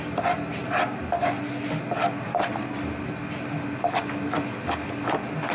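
Large kitchen knife chopping and mincing a pile of raw shallots, garlic, chilli and lemongrass on a cutting board, with sharp knocks of the blade on the board about two to three times a second and a short pause in the middle.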